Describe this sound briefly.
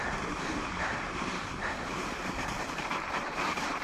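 Commencal Meta V5 mountain bike running fast down a snowfield: tyres hissing and scraping through the snow, the bike rattling with frequent short knocks, and wind noise on the camera microphone.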